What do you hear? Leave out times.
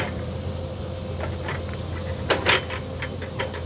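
Hyundai crawler excavator's diesel engine running steadily.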